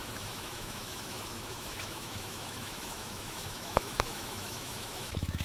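Small stream flowing steadily, with two light clicks about three and a half seconds in. Near the end a motorcycle engine starts running with a low, even pulsing.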